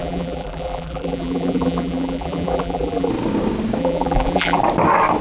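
Handling noise: a few sharp clicks and a short, loud, scratchy rustle about four and a half seconds in, as a hand reaches onto the wooden track and the camera is moved about. Before that there is only a faint, uneven low background sound.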